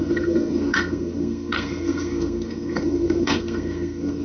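A few faint clicks and taps, the sharpest about three and a half seconds in, from hands handling plastic baby-bottle rings and nipples, over a faint steady hum.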